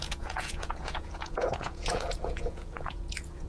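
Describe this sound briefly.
Close-miked mouth sounds of eating strawberry crepe cake with whipped cream: soft chewing with many small wet clicks and lip smacks at an uneven pace, over a steady low hum.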